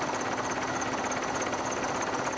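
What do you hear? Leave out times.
Steady helicopter engine and rotor noise, heard from inside the cabin, with an even hum that does not change.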